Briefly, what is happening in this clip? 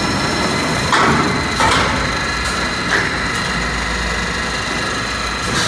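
Toilet-paper and kitchen-towel rewinding machine with embossing and glue-lamination units running: a steady mechanical hum with a thin high whine.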